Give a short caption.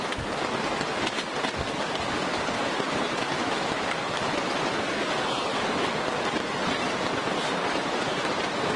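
Steady rain falling on a tent.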